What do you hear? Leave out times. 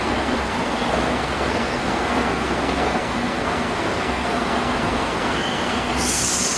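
Kuala Lumpur Monorail train running at a station platform: a steady running rumble with a constant hum underneath.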